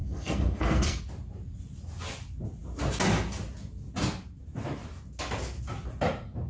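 A series of separate knocks and clunks, the loudest about three seconds in.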